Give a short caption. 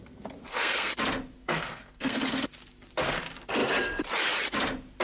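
Coins jingling and clinking in a run of short bursts, with thin metallic ringing.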